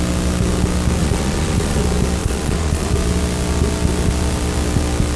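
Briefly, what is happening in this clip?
Steady low electrical hum under a faint tape hiss.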